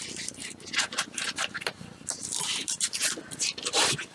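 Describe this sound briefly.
Protective liner being peeled off double-sided tape stuck to cardstock.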